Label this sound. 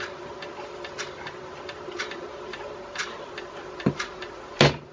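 hammer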